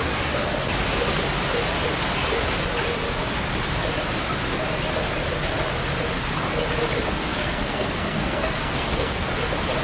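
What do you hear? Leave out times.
Steady rain falling and pattering on surfaces, an even hiss with no letup.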